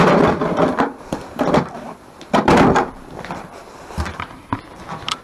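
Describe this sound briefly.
Runners of a homemade ice-fishing sled, salvaged from a GT racer, sliding and scraping over snow as it is towed on a rope.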